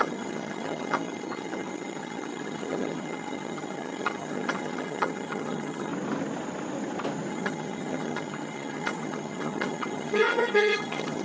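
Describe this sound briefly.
Mahindra Bolero pickup's diesel engine running as the truck rattles and knocks over a rough dirt track.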